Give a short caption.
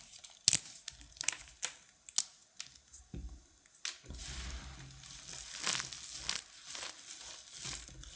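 Crumbled dry soap pieces in starch powder crunching and crackling as hands squeeze and rub them.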